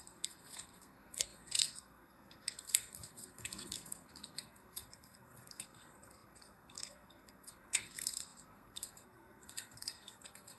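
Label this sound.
soap cutting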